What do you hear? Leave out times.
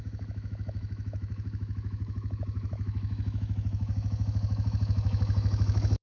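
Farm motorbike engine idling.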